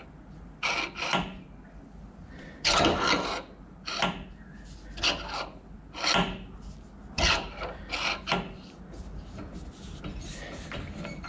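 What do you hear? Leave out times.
A series of short, irregular metal-on-metal rubbing and scraping strokes as a Morse taper master sleeve is twisted and slid by hand on a freshly turned Morse taper 3 arbor held in the lathe chuck, checking the taper's contact.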